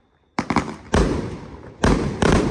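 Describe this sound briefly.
A 144-shot compound fireworks cake with 30 mm tubes firing.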